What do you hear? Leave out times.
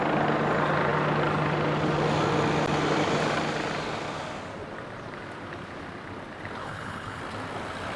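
A column of police vans and trucks driving past, engines running over tyre and road noise.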